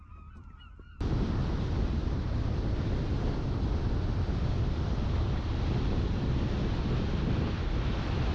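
Geese honking briefly, then a sudden cut to the loud, steady rush of a small motorboat underway: wind on the microphone and water rushing past the hull.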